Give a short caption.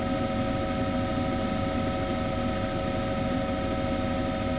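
A steady mechanical drone with several constant whining tones over a low rumble, unchanging in pitch.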